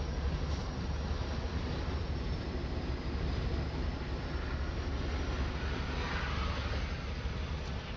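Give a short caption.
Steady road and engine noise inside a car's cabin cruising at highway speed: a loud, constant low rumble.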